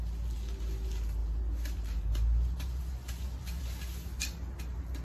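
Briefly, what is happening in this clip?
Grass and weed stalks rustling and snapping as they are pulled up by gloved hands.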